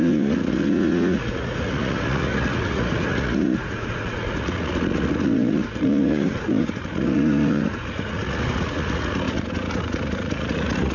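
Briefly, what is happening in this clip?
2018 KTM 300XC two-stroke single running through its stock pipe and FMF Turbine Core 2.1 silencer under hard acceleration.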